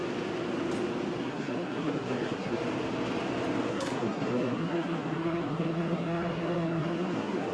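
Laminar flow hood blower fans running steadily: a constant rush of air with a low hum, with two brief faint ticks about a second and a half and three and a half seconds in.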